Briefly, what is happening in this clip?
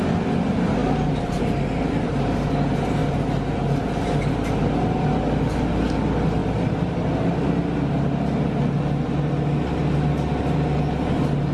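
Inside a Mercedes-Benz Citaro G articulated bus under way.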